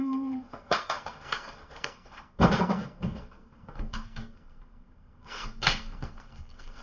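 Trading-card packaging being handled and torn open: irregular crinkling, rustling and tearing of wrappers and cardboard, with light clicks and knocks. The loudest rustle comes about two and a half seconds in. A man hums briefly at the start.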